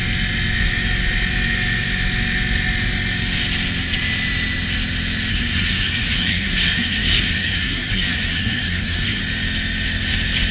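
Can-Am Outlander 650 ATV on Apache 360 rubber tracks, its engine running steadily as it travels along a snow trail, with a steady high whine above the engine's low rumble.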